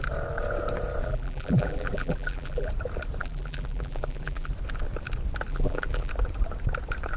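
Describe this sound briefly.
Underwater sound picked up by a submerged action camera: muffled water movement and gurgling with a steady low rumble and scattered clicks. Several louder surges of water noise come and go.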